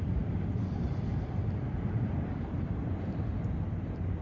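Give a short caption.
Wind rumbling steadily on the phone's microphone, a low noise with no clear events in it.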